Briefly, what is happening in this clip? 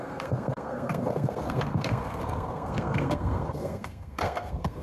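Skateboard wheels rolling over rough concrete, with repeated sharp clacks of the board hitting the ground. The rolling drops out briefly a few times.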